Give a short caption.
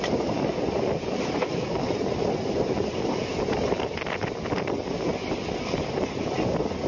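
Fishing boat's engine running steadily, with wind noise on the microphone.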